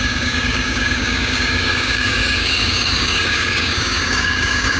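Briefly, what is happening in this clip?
ATV engines running steadily at low speed, a low rumble with a steady high whine over it.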